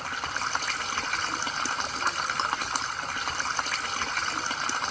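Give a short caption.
Aquarium filter and aeration running: a steady rush of water with constant fine bubbling.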